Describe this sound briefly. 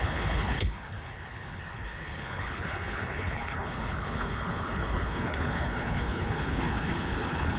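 Two sharp clicks.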